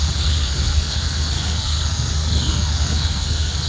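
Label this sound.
animal call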